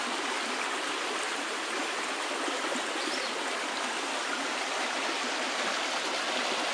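Creek water flowing steadily, an even, unbroken rush of water.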